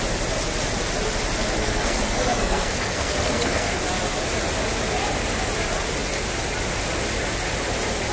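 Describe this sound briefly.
Heavy monsoon rain pouring down, a loud, steady hiss.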